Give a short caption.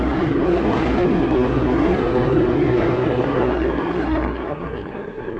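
Battleship USS Wisconsin (BB-64) sounding its horn in one long, steady, deep blast.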